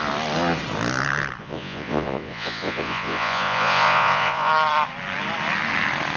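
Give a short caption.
Motocross bikes revving hard as they ride round the dirt track, the engine pitch repeatedly rising and falling through acceleration and gear changes, with more than one bike heard at once.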